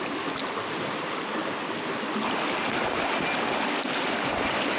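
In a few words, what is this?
stream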